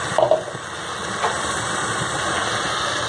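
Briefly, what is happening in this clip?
Sugared water with litchi pulp in it bubbling steadily in a nonstick pan.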